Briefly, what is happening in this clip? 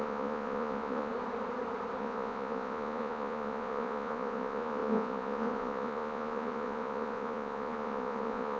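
A honeybee swarm buzzing close by, a dense steady hum from many bees on the swarm box and in the air around it. There are a few faint knocks.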